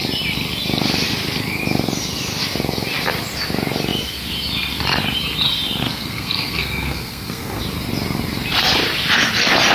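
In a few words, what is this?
cat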